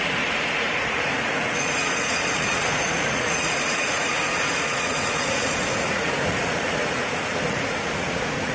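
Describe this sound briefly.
Horizontal band sawmill running, its blade cutting lengthwise through a log: a loud, steady sawing noise.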